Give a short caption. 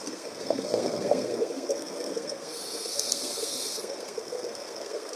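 Scuba diver breathing through a regulator underwater.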